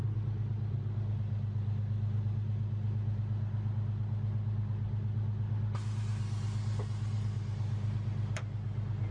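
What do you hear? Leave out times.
Infiniti Q50 running at a steady idle, a constant low drone.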